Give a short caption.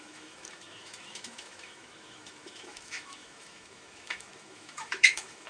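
Paper cut-outs being handled and slid into place on a tabletop: scattered light clicks and taps.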